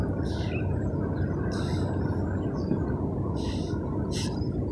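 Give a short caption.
Small waves lapping at a kayak's hull: a few short splashy hisses over a steady low rumble, likely wind on the microphone.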